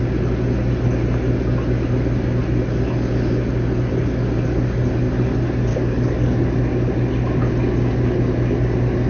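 Steady low hum of running aquarium equipment, with a faint watery hiss over it.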